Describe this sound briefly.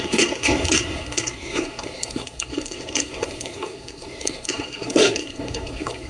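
Wet dog food being shaken and knocked out of a tin can onto kibble in a stainless steel bowl.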